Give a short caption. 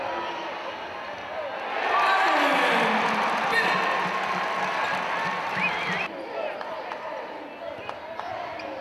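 Live basketball game sound in an arena: the ball bouncing on the court amid crowd voices.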